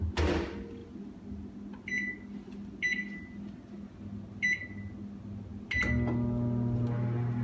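Sharp microwave drawer slid shut with a loud knock, then four keypad beeps as it is set, and the microwave starts running with a steady hum for the last two seconds: microwave popcorn beginning to cook.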